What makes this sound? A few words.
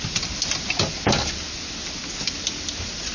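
clicks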